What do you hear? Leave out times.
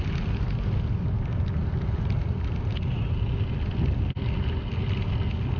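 Wind buffeting the microphone during a bicycle ride, a steady low rumble with hiss above, mixed with the tyres rolling over a crushed-limestone trail.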